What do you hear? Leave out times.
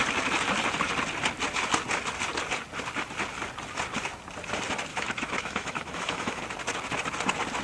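A bottle of water mixed with egg being shaken hard, the liquid sloshing in fast, rhythmic strokes with a few brief pauses.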